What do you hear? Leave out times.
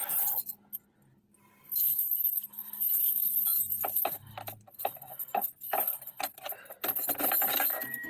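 Keys jangling and clicking, with handling rattles, inside a car.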